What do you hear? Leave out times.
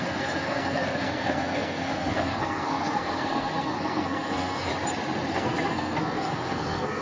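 Crawler bulldozer working: its diesel engine runs steadily under load while its steel tracks clank.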